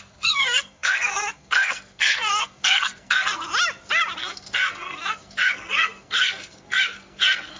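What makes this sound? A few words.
dog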